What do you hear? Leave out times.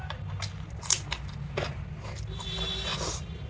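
A person eating chicken biryani by hand: chewing with a few sharp wet mouth clicks and smacks, and fingers working through the rice on the plate.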